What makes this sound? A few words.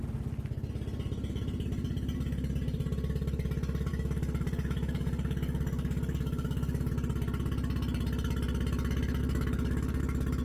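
outboard motor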